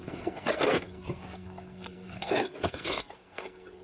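A small scoop digging into a paper sack of gypsum plaster powder and tipping it into a bucket of water: three short scraping, rustling strokes, about a second apart near the start and twice close together later.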